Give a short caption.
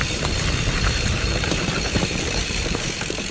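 Mountain bike riding down a rough, rocky singletrack: tyres rumbling over stones and the bike rattling, with frequent sharp knocks from impacts.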